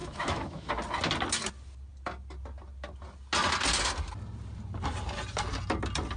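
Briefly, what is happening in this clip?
Irregular clatter, scraping and rustling as an electrician's fish tape (snake) is fed down through an attic toward a soffit opening.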